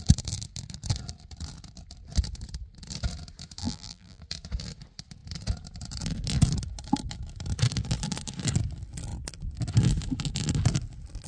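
Wild pistachios being crushed under a heavy stone rocked back and forth on a flat stone slab: gritty stone-on-stone scraping with irregular crackles and clicks as the nuts break.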